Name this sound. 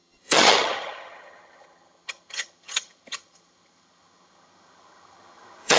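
rifle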